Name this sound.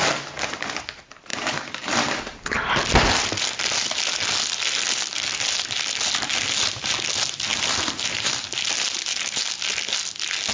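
snack bag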